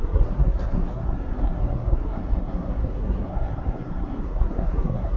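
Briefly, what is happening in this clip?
Steady drone of a Volvo semi-truck's engine and tyres heard from inside the cab while cruising on the highway, with no gear changes or braking.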